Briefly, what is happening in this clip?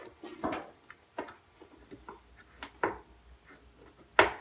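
Irregular clicks, taps and knocks of a screwdriver and plastic parts as a plastic part is fitted and screwed into place inside a washing machine cabinet.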